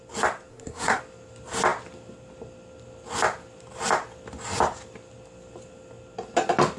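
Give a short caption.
Kitchen knife slicing through a Korean radish (mu), each cut ending in a sharp knock on the wooden cutting board.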